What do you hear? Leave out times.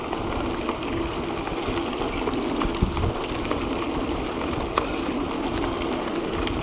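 Mountain bike tyres rolling over a dirt and gravel track: a steady crunching rumble with scattered small clicks and rattles from stones and the bike.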